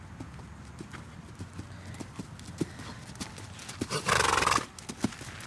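Hoofbeats of a bay horse trotting on sand arena footing, a run of soft regular knocks. About three and a half seconds in comes a loud breathy blow from the horse lasting under a second.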